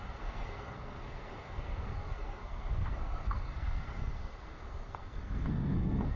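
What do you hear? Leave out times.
Airbus A330 airliner on final approach.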